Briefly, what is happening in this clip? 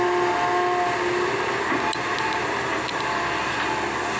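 Komatsu PC130 excavator's diesel engine and hydraulics working steadily under load.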